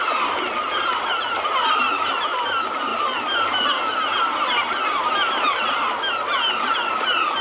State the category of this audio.
Soundscapes > Nature